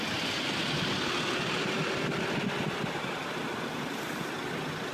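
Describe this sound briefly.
Road traffic: a vehicle passing.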